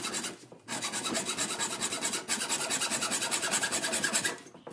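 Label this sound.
filing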